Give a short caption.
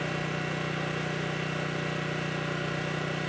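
Electric drill boring holes through a downhill ski.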